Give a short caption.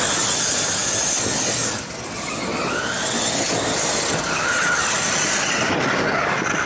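1/8-scale 4WD RC monster truck driving around: its drive whine glides up and down in pitch again and again as it speeds up and slows, over a steady hiss of tyres on loose gravel.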